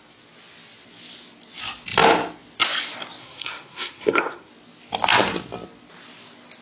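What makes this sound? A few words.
knife chopping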